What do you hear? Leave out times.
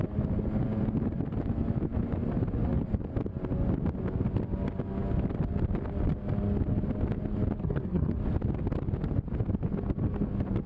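Race car's engine heard from inside its cockpit, running hard at high revs with its pitch easing up and down gently through the corners and a few brief dips, over steady wind and road noise.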